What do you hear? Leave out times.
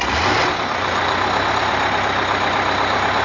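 A large vehicle's engine starts with a loud burst.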